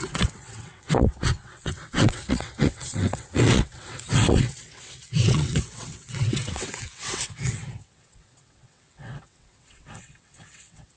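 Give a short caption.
A Jersey heifer feeding from a plastic tub close to the microphone: hay rustling, nosing and chewing, with a string of sharp knocks as its head bumps the tub and the phone.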